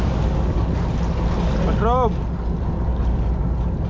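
A fishing boat's engine running steadily under a haze of water and wind noise, with one short high-pitched shout about two seconds in.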